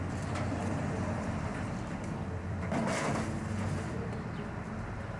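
A single short scraping clatter about three seconds in, from equipment being handled, over a steady low background rumble.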